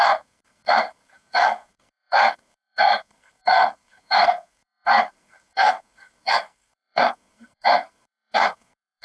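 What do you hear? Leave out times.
Kapalabhati breathing.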